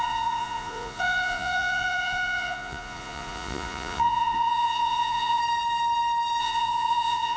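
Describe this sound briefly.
Indian Railways locomotive horns blowing in repeated blasts: a single-pitched horn and a lower, fuller chord horn take turns.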